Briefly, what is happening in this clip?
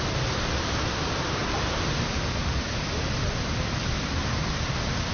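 Waterfall close by: a steady, unbroken rush of falling water.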